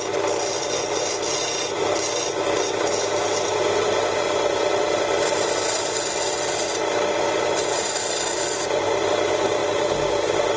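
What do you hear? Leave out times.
Homemade belt-driven wood lathe running while a hand-held chisel cuts the spinning wooden blank: a steady scraping of the tool on wood.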